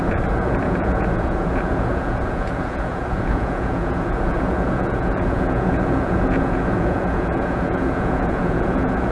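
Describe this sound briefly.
Steady engine and road noise of a car being driven, heard inside the cabin through the dash cam's microphone, with a low, even hum and no sudden events.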